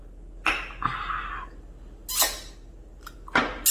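Mouth sounds of drinking ginger ale through a straw: a sharp lip smack followed by a short hissy sip, a second louder smack, and a quick cluster of breathy smacks near the end.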